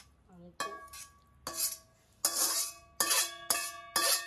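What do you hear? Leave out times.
Stainless-steel honeycomb wok being knocked and scraped while food is tipped out of it onto a plate.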